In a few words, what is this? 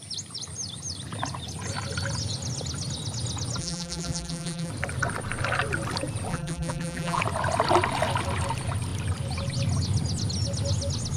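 birds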